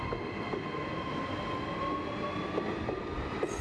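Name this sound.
train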